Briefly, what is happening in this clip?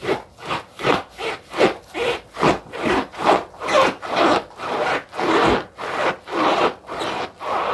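Sole of a fur slide grinding a crushed apple back and forth against a cutting board.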